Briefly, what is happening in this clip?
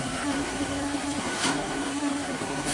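Three-phase Medha EMU electric multiple unit standing at the platform.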